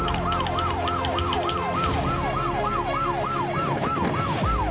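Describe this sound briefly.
Fire truck siren on a fast warble.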